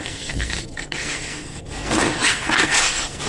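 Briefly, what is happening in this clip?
Hands crushing crumbly concrete and squeezing gritty, sandy powder in a plastic bucket: continual crunching and grainy crackling, swelling with each squeeze.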